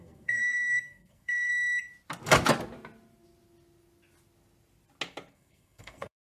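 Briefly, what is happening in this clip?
Microwave oven running with a steady hum that winds down as it finishes.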